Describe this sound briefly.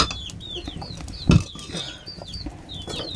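Chickens giving short, repeated high calls, mixed with sharp knocks of a metal spoon against cooking pots and plates as rice is served.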